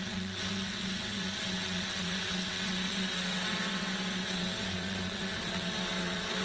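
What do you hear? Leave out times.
DJI F450 quadcopter's electric motors and propellers heard from a camera mounted on its frame.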